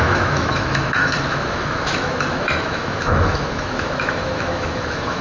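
A few faint, irregular clicks and taps of kitchenware handled at the counter while mixing a batter.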